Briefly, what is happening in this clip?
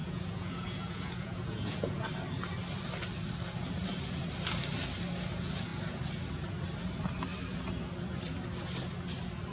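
Outdoor ambience of a steady, high-pitched insect drone, with a few faint scattered clicks over a low background rumble.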